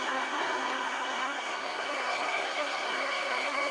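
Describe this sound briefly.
Bajaj FX10 food processor's blender jar running, a steady motor whine over the churn of milk and apple pieces being blended into a milkshake.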